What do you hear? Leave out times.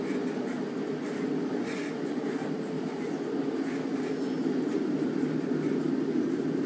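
Class 150 Sprinter diesel multiple unit heard from inside the carriage while under way.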